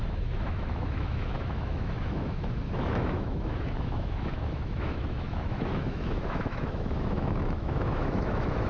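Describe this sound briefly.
Loud, steady wind buffeting on the camera microphone of a Yamaha R15 M motorcycle riding at road speed.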